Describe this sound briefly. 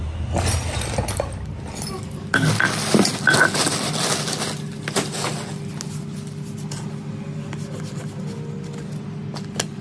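A wooden mallet knocking a metal punch through leather on a wooden block.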